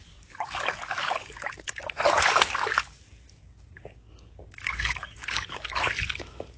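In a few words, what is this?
water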